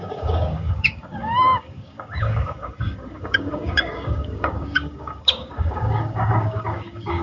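Young macaques giving short, high squealing calls, one clear rising-and-falling call about one and a half seconds in, amid sharp clicks and rattles from the wire cage bars they are climbing on.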